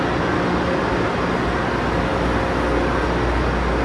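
Steady rushing hum of a high-speed electric train standing at the platform, its ventilation and onboard equipment running, with a deep low drone underneath.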